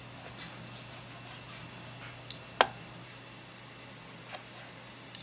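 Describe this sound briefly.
Kitchen knife knocking on a cutting board in sharp, irregular clicks and knocks, with a few light clinks, over a steady low hum.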